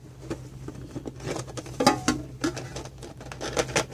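A metal Pokémon card tin being opened by hand: the lid is worked off and the plastic insert inside is handled, making a scatter of light clicks, taps and crinkles, louder in the middle and near the end.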